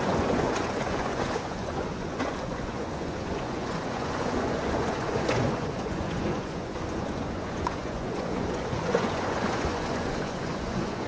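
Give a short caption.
Steady rush of sea water and waves, with a few faint knocks.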